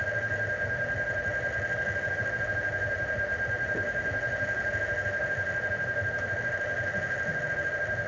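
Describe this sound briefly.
A continuous high-pitched buzzing tone with a weaker lower hum beneath it, pulsing rapidly and evenly like an alarm.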